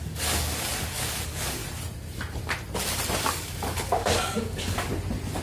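Clear plastic wrapping crinkling and a cardboard carton being handled during packing, in irregular rustles, with a sharp knock about four seconds in.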